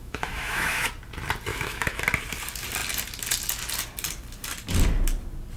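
Crinkling and tearing of an incense packet's wrapping, in several rustling stretches. About five seconds in comes a heavy low thud of footsteps clomping on stairs.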